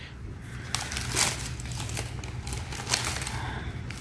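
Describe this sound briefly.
Plastic snack-packet wrapper crinkling in short, scattered crackles as it is handled.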